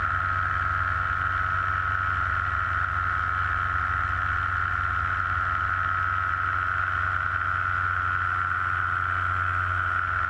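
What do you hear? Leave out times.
Paramotor engine and propeller running steadily in flight at a constant throttle: an unbroken drone with a high, steady whine over a low hum.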